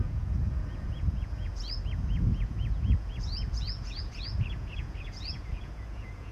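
Birds calling: high, sharply falling chirps in quick pairs and triplets, and a steady series of lower calls about two a second that starts about half a second in and fades near the end. An uneven low rumble sits underneath.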